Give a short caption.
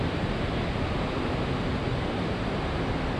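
Steady rushing outdoor noise, even throughout, with no distinct events.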